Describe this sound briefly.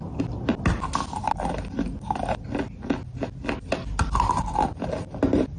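A person biting and chewing lumps of gray clay.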